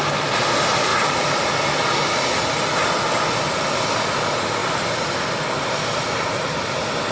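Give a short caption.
Airbus A340-300's four CFM56 jet engines running at low thrust as the airliner taxis past.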